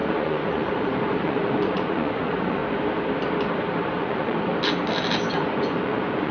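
Steady room noise and microphone hiss with a faint hum, broken by a few brief light clicks about one and a half and three and a half seconds in and a short cluster of clicks about four and a half seconds in.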